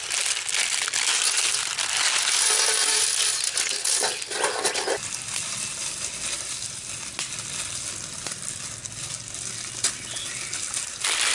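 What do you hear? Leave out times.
Plastic Maggi instant-noodle wrappers crinkling and rustling as packets are torn open by hand and the dry noodle blocks taken out.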